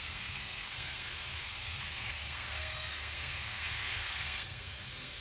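Beef steak sizzling in a stainless steel skillet over a gas flame: a steady hiss of searing meat and fat, over a low steady rumble. The sizzle softens about four and a half seconds in.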